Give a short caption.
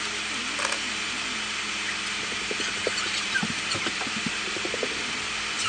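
Soldering iron working on a small circuit board: scattered faint crackles and ticks over a steady hiss and low hum.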